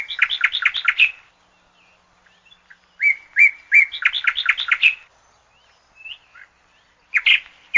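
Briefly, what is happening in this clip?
A songbird singing three short phrases with pauses between. Each phrase opens with a few separate notes and speeds into a quick run of notes; the last phrase is shorter.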